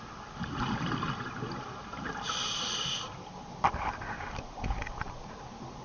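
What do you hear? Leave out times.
Scuba diver breathing through a regulator underwater.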